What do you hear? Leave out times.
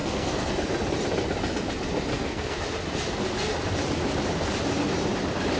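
Freight cars of a long mixed freight train rolling past close by: a steady rumble with the clickety-clack of wheels over rail joints that keeps going throughout.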